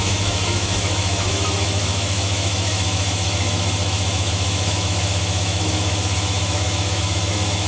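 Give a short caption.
Hinari Genie personal blender motor running steadily as it purées a thick roasted red pepper and walnut dip, with the cup held pressed down to keep it running.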